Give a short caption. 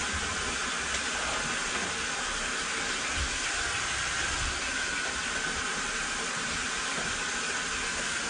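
Sewer jetter running: a steady hiss and rush of high-pressure water driving a Warthog root-cutting nozzle through the drain line. It gets louder.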